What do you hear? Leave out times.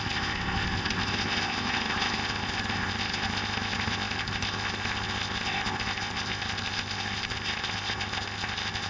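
Scooter engine running steadily at cruising speed.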